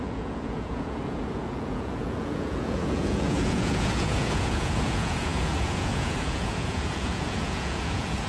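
E5 series Hayabusa shinkansen, coupled with a Komachi set, passing through a station without stopping at close to 320 km/h: a rushing roar that swells to its loudest about three and a half seconds in as the nose goes by. It holds while the cars stream past, then begins to fade near the end.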